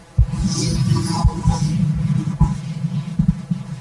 Sound effects > Objects / House appliances
Recording of leather swiping